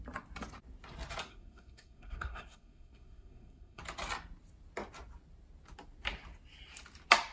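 Scattered light clicks and scrapes of the Dyson V7 Motorhead's plastic cleaner head being handled and picked clean, with one sharper knock near the end.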